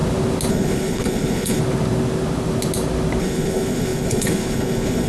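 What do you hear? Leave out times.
Scattered clicks of a computer mouse and keyboard, about a dozen.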